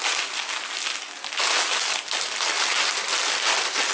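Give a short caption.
Plastic Indomie mi goreng noodle packets crinkling and rustling as they are picked up and stacked by hand.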